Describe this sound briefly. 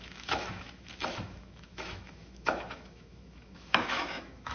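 Chef's knife cutting through bok choy on a bamboo cutting board.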